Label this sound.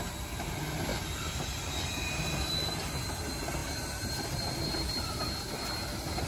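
train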